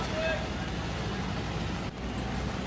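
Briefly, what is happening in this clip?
Busy street ambience: a steady low hum of traffic with scattered voices of people chattering.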